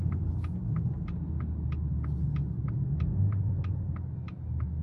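Turn-signal indicator ticking evenly at about three clicks a second inside a BMW G20 330i's cabin, its tick coded to the Rolls-Royce indicator sound, over the low rumble of the car driving as it slows.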